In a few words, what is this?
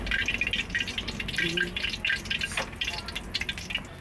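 frying oil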